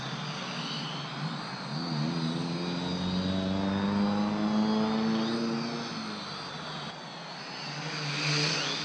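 Helicute H818HW toy quadcopter's four small electric motors and propellers buzzing in flight. A pitched hum rises and falls in pitch over a few seconds. A high whine swells loudest near the end as the quad flies in close.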